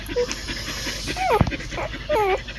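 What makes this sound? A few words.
puppy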